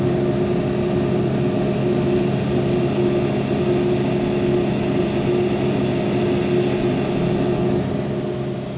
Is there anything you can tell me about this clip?
Standby hum of a vending machine